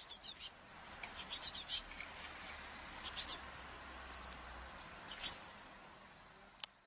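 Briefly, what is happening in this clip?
Eurasian blue tit fledgling's begging calls.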